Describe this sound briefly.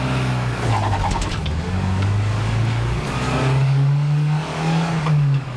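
Porsche sports car's engine heard from inside the cabin, revving up through the gears with the pitch dropping back at each shift, several times.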